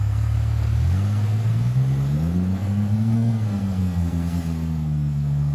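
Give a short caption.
Ford Ranger pickup's engine running as it wades through deep floodwater on a PVC snorkel intake, not stalling.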